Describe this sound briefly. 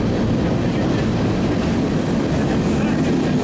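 Empty Union Pacific coal train's open-top hopper cars rolling past, a steady rumble of steel wheels on the rails.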